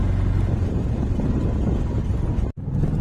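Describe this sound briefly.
Auto-rickshaw engine running as the vehicle drives along.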